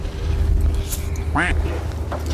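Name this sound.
cuttlefish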